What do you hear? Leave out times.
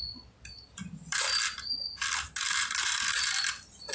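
A plastic toy auto rickshaw being handled.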